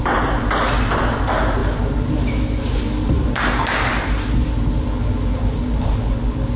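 Plastic table tennis ball bouncing: a quick run of sharp clicks about half a second in and two more about three and a half seconds in, over a steady hall hum.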